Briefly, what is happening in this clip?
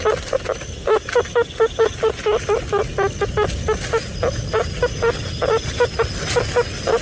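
Meerkat calling.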